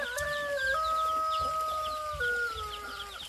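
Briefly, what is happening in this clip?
A rooster crowing.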